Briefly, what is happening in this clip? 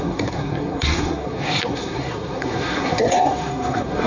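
A bag and small objects being handled and set down on a desk, with several sharp knocks.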